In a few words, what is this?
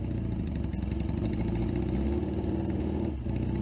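motorcycle engine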